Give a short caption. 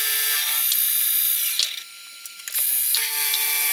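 Milling machine face-milling a steel block to square it.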